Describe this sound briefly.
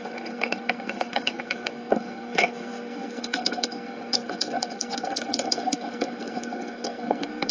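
Shredded cabbage being packed into a glass jar by hand: rustling and crunching with many light clinks and knocks of glass and wood, and a few louder knocks. A faint steady hum runs underneath.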